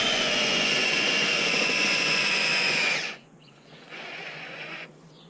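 DeWalt XR cordless drill driving a paddle mixer through wet paper pulp, its motor whine slowly falling in pitch before cutting out about two and a half seconds in, then a brief, much weaker whir. The battery is running flat.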